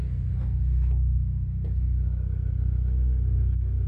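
A steady low droning hum, with three faint thuds in the first two seconds.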